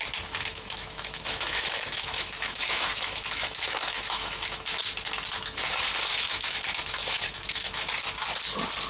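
Plastic snack wrapper of a Kinder Bueno bar crinkling as it is peeled open by hand, a long run of small irregular crackles.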